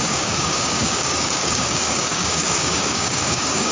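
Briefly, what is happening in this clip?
Heavy rain falling steadily on trees and grass: a dense, even hiss that holds at one level throughout.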